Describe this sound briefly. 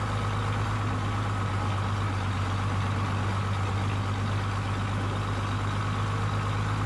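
Motor vehicle's engine running steadily with a constant low drone while driving slowly along a gravel mountain track, heard from the vehicle itself.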